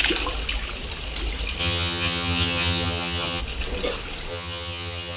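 Water splashing and bubbling steadily in a concrete tilapia tank, with a low rumble underneath.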